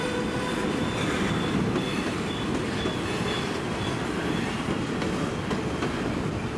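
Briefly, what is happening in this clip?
Freight cars of a long mixed freight train rolling past on a curve: a steady rumble of steel wheels on rail with clicks from the rail joints.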